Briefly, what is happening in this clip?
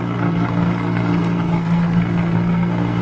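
Audi R8 supercar engine just started.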